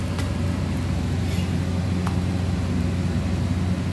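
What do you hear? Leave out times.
Steady low motor hum.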